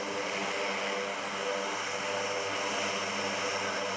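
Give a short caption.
Lockheed C-130J-30 Hercules taxiing on the ground, its four Rolls-Royce AE 2100 turboprop engines and six-bladed propellers running in a loud, steady drone and whine.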